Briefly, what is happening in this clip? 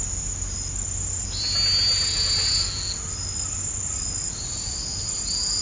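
Chorus of crickets and other insects: a steady high-pitched trilling.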